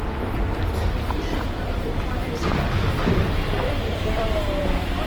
Ascolto il tuo cuore, città. I listen to your heart, city. Several chapters **SCROLL DOWN FOR ALL RECORDINGS** - “Shopping au marché ouvert sur la place at the time of covid19” Soundwalk
“Shopping au marché ouvert sur la place at the time of covid19” Soundwalk
Chapter XXXI of Ascolto il tuo cuore, città. I listen to your heart, city.
Thursday April 2nd 2020. Shopping in the open air square market at Piazza Madama Cristina, district of San Salvario, Turin, twenty three days after emergency disposition due to the epidemic of COVID19.
Start at 10:44 a.m., end at h. 11:11 a.m. duration of recording 26’58”
The entire path is associated with a synchronized GPS track recorded in the (kml, gpx, kmz) files downloadable here:
Torino, Piemonte, Italia, 2 April